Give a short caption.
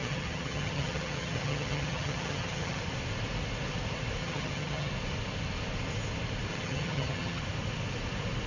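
Steady driving noise inside a Jeep's cabin on a snow-covered road: a constant low rumble of engine and tyres that holds even throughout.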